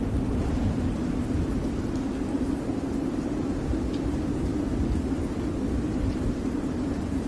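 Steady heavy rain over a continuous deep rumble of stormy wind and sea: a layered thunderstorm ambience with no single clap standing out.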